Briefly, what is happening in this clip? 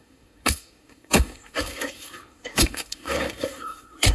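A small folding shovel digging into dry, crumbly soil: repeated scraping and crunching strokes as the blade cuts in and dirt is lifted.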